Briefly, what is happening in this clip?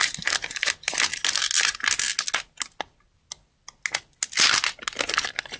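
Foil wrapper of an Upper Deck hockey card pack crinkling and tearing as it is handled and opened. The crackles come in short spells.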